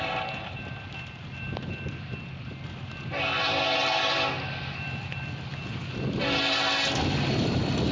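Union Pacific freight locomotive's multi-chime air horn sounding the grade-crossing warning of long, long, short, long blasts, the last held through the end. Under the horn runs the rumble of the approaching locomotives and wheels, growing louder.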